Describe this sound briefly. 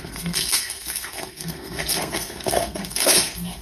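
Gift wrapping and packaging rustling and crinkling in the hands as a present is unwrapped, in irregular crackles.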